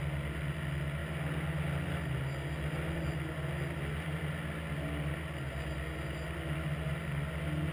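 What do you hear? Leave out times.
Tricopter's electric motors and propellers buzzing steadily in flight, heard from the camera mounted on the craft.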